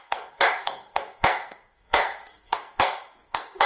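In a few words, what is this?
hand clapping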